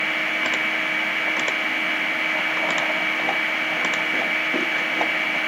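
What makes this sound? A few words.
computer mouse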